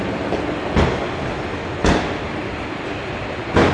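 A steady low rumble of background noise, broken by three dull thumps: about a second in, about two seconds in, and just before the end, the last the loudest.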